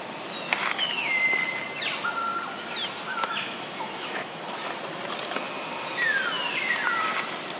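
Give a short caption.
Repeated high whistled animal calls, each gliding downward and some ending in a short held note, over steady outdoor ambience, with scattered light clicks.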